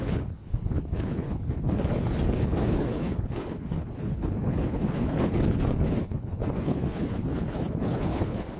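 Wind buffeting the camera microphone: a steady, dense rumble that eases briefly near the end.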